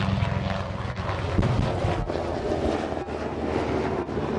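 Aircraft engine running loud and steady, a continuous drone with a low hum.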